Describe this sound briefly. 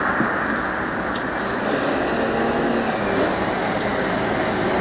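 City bus engine running steadily while the bus stands at a stop, an even, unbroken running noise.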